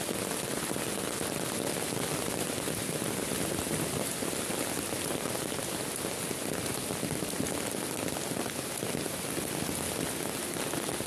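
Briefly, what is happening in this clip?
Heavy rain falling steadily onto a lake's surface and the lakeside edge: a dense, even hiss flecked with countless small drop ticks.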